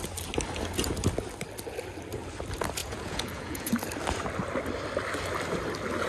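Shallow river water flowing and lapping, with scattered small clicks and taps as a landed trout is unhooked by hand; one sharper click about three seconds in.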